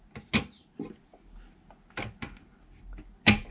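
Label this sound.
hand tools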